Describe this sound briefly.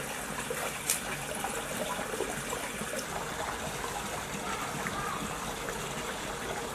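Steady trickling of running water.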